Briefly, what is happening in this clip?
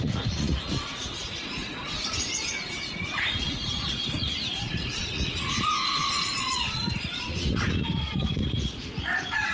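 Birds calling in an aviary.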